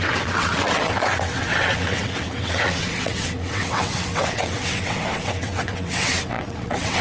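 A soft paint-by-numbers canvas being handled and smoothed flat by hand: irregular rustling and rubbing of the fabric, with a steady low hum underneath.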